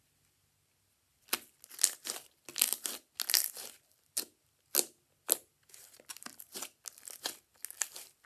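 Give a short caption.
Thick slime squeezed and kneaded by hand in a glass dish, giving irregular wet crackles and pops in quick clusters.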